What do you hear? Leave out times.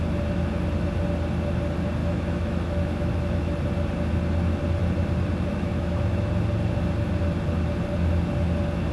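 Steady room tone.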